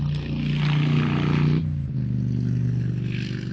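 Golf cart motor running as the cart drives off, its pitch dropping and easing about one and a half seconds in.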